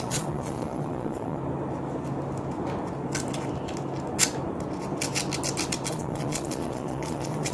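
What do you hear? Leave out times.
Abrasive paper scraping the metal contacts of a relay in short, irregular strokes, with small clicks from the contact springs.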